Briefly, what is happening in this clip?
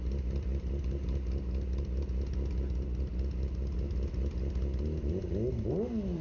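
Motorcycle engines idling at a standstill, a steady low running sound.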